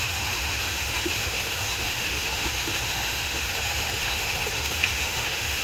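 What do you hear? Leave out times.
Small garden waterfall, a thin stream of water falling over a stone ledge into a pond, splashing and trickling steadily.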